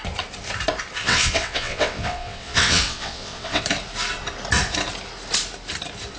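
Irregular sharp clicks and clinks, a second or two apart, as a small supplied wrench turns the stainless steel nuts on a toilet's tank bolts; the loudest come about two and a half and four and a half seconds in.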